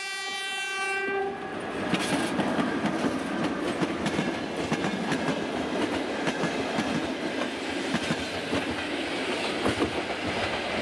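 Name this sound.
passenger train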